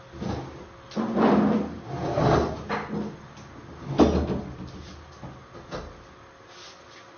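Refrigerator being shifted and dragged across the floor: a run of scrapes and bumps, the loudest a sharp knock about four seconds in.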